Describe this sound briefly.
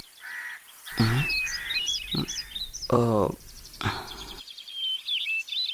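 Small birds chirping again and again, with several short wordless voice sounds from a person in between.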